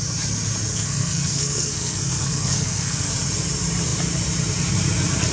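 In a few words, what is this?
motor vehicle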